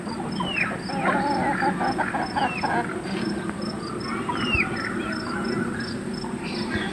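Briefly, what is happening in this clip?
Chicken-run ambience.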